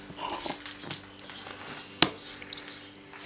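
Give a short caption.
Metal fork and knife pulling apart tender smoked lamb ribs on a wooden cutting board.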